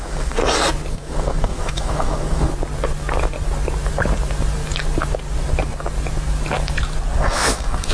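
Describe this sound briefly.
A person biting and chewing soft chocolate crepe roll cake: a run of short, irregular chewing sounds over a steady low hum.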